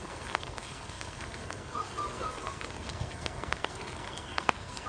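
Steady rain falling on open water and leaves, with scattered sharp drips. A short chirping call sounds about two seconds in and again at the end.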